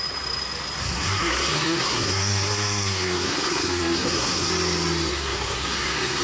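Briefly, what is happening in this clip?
Off-road truck's diesel engine revving hard under full load as the truck climbs a steep muddy bank.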